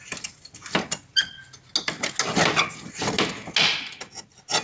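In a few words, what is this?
pliers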